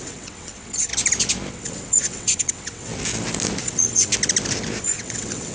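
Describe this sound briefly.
Ruby-throated hummingbirds chipping and chattering around the feeders: quick bursts of rapid, sharp, high-pitched chips.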